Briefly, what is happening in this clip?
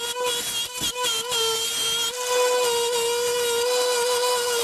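Bench grinder's wire wheel spinning against a steel cleaver blade: a loud steady whine with a scratchy hiss, wavering slightly in pitch as the blade is pressed and moved.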